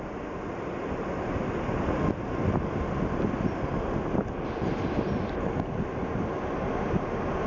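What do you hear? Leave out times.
Large cruise ferry passing close by.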